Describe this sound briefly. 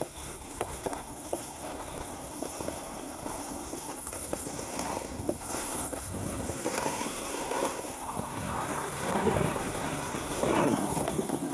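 Hiss and scrape of riding down a groomed snow slope, with wind buffeting the microphone.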